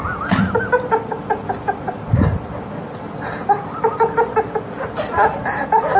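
Short, repeated voice sounds in quick runs, with a sharp knock under half a second in and a dull thump near the middle.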